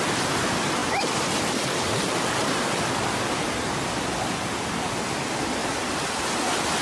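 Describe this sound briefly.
Gulf of Mexico surf washing in over shallow water at the shoreline: a steady hiss of small breaking waves.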